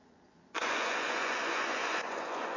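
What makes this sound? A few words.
blowtorch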